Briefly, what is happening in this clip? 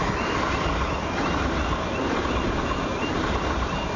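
Class 365 electric multiple unit passing close by at speed: a steady loud rush of wheels on rail and air, over a low rumble.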